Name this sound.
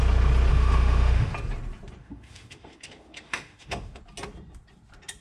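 car engine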